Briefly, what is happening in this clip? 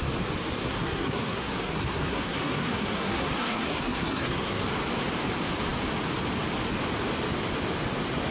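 Rough sea surf breaking and washing over black lava rocks: a steady, unbroken rush of white water.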